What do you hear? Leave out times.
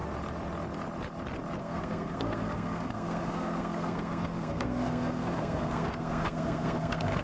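Honda CB190R's single-cylinder engine running while riding, its note shifting a few times, with wind rushing over the camera microphone.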